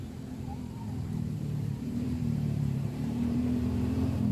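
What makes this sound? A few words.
vehicle engine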